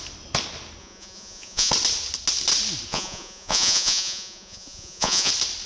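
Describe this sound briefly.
Fireworks going off.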